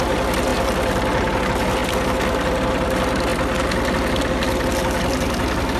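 Engine-driven sugarcane crushing machine running steadily, with a fast, even low throb and a constant hum as its gear-driven rollers turn.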